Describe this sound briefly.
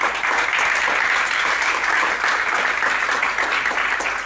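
Audience applauding.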